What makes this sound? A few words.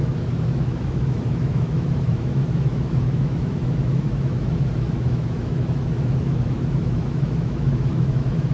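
background hum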